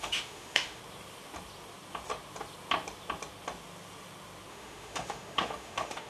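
A spoon scraping and tapping against a nonstick kadai while mashing and stirring thick potato stuffing: irregular clicks and scrapes, some in quick pairs.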